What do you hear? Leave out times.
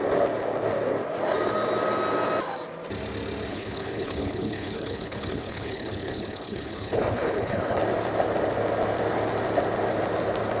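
Vertical milling machine running with an end mill cutting along a long bar.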